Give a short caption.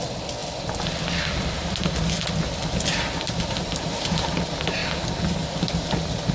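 Wood fire crackling under a grill grate.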